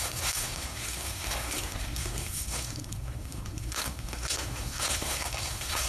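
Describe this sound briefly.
Packaging unwrapped by hand: a padded mailer and the clear plastic wrap around a phone crinkling and tearing in irregular stretches.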